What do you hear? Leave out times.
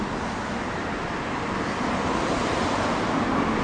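Steady motor-vehicle noise.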